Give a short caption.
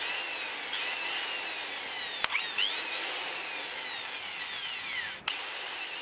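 Old Bosch corded electric impact wrench running free with no load, its motor whine rising and falling again and again as the trigger is squeezed and eased.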